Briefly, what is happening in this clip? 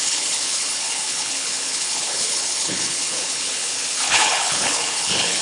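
Steady hissing with a faint whine from the robot's telescoping-leg mechanism as the legs retract and the body lowers.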